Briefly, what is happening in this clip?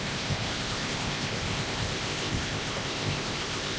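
A massive surge of muddy floodwater rushing down a channel: a loud, steady, unbroken rush of water.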